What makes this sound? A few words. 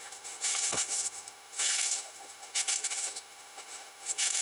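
fuse handling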